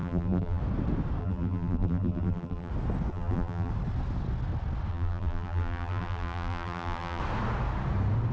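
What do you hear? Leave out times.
Car driving in traffic: steady low engine and road rumble.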